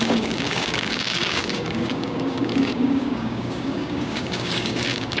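Plastic packaging crinkling and rustling in short bursts as wrapped items on a shop display are handled, over a faint low hum.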